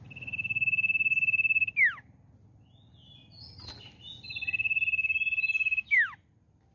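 Common iora singing two long, steady whistles on one pitch, each about a second and a half long and ending in a quick downward slur. Between them come a few short chirps and a brief knock as the bird moves on its perch.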